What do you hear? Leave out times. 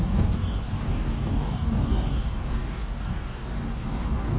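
City road traffic heard from a moving vehicle.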